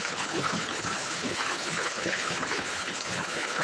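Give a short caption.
Heavy hailstorm: hailstones pelting the ground and leaves in a dense, continuous patter of countless small impacts.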